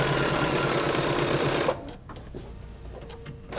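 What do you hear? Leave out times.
Sewing machine running a straight stitch, thread-sketching the outline of a fabric appliqué.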